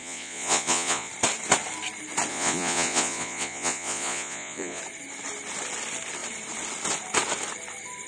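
Wet mesh fishing net being handled by hand close to the microphone: irregular rustling with many sharp clicks, the loudest about a half to two and a half seconds in.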